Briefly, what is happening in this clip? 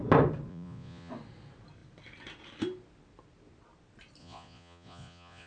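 Fortified wine poured from a bottle into a glass, with light clinks of glass on glass.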